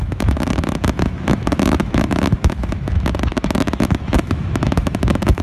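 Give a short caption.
Aerial fireworks shells bursting in a rapid, unbroken barrage.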